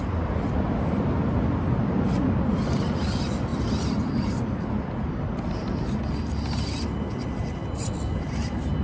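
Axial SCX24 1/24-scale micro crawler climbing over rocks: its small electric motor and tyres give faint, intermittent scraping against the stone over a steady low outdoor rumble.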